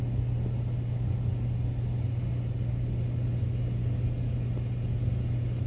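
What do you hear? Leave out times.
A steady low hum with a faint hiss over it, unchanging.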